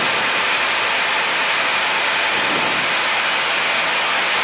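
Steady, even hiss of an Airbus A320 cockpit during taxi with the engines still at idle, the flight-deck air and engine noise unchanging throughout.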